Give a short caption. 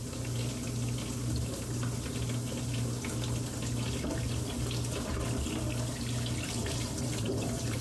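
Kitchen tap running steadily into a stainless-steel sink while a countertop is wiped down.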